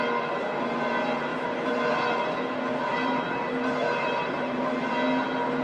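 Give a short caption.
The bells of St. Peter's Basilica pealing continuously, several large bells ringing over one another with no pause.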